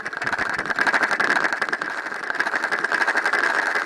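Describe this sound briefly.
Electroacoustic sound-art mix of manipulated field recordings: a dense crackling drone with a steady high-pitched band, swelling and easing several times.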